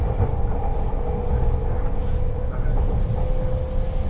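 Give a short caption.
Inside a 651 series limited-express train car while it runs.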